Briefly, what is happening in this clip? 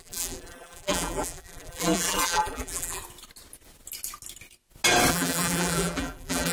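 Metal slotted spoon scraping and clinking against a pot while skimming the skin off cooling milk.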